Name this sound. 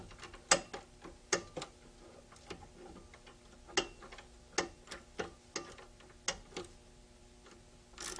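ratchet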